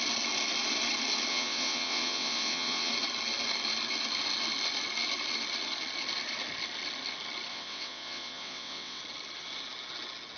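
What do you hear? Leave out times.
Clockwork automaton's brass clock movement running.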